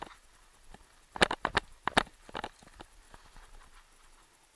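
Paintball marker firing a quick, uneven string of about six sharp shots, starting about a second in.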